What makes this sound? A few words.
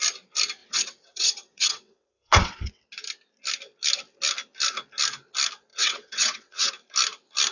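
ratchet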